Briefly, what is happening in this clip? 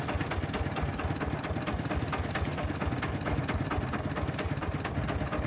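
Old diesel engine of a mobile rice-milling tricycle running steadily, with the even, thudding 'ledok' knock of an old diesel's exhaust.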